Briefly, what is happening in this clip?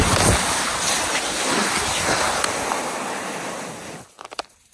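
Rushing, scraping noise of a person glissading on their backside down a steep slope of soft snow, boots ploughing through it.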